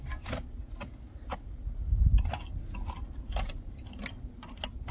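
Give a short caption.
Pickaxe striking stony soil.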